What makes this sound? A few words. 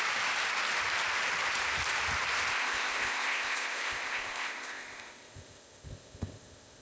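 applause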